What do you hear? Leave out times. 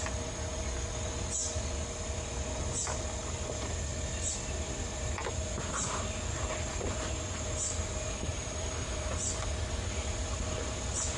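Insects calling.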